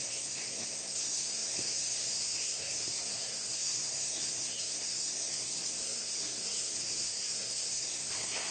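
Steady, high-pitched insect chorus ringing without a break.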